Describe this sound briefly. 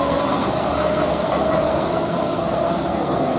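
Keihan electric train moving along the platform, wheels clicking over the rail joints under a thin steady whine that slowly fades.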